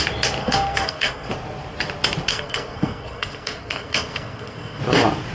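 Domino playing cards being handled and laid down: a run of sharp, irregular clicks, about two or three a second, the loudest a little after four and a half seconds in.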